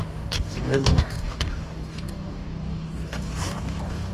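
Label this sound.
fishing reel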